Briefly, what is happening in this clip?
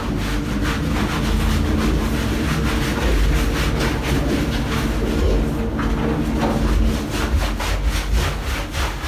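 Hands scrubbing shampoo lather into a wet, short-coated Dogo Argentino in a shower cabin: a continuous wet rubbing with many quick strokes.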